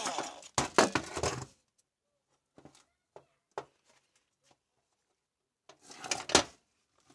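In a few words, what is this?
power drill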